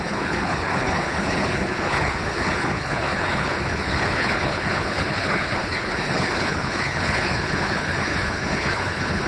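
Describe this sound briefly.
R68A subway car running along the track, heard from inside the car: a steady noise of wheels on rails and car rumble, with no distinct events.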